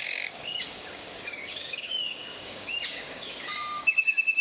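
Rainforest birds calling: a held whistle at the start, scattered short rising chirps, and a rapid even trill near the end, over steady forest background noise.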